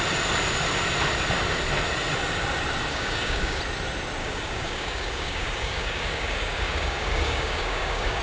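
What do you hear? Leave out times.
A freight train running away into the distance, the noise of its wagons on the rails fading to a low rumble.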